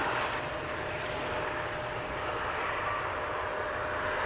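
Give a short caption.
Bombardier CRJ-900 jet's twin turbofans on landing approach and rollout, with a steady rush and a whine that falls in pitch as it passes.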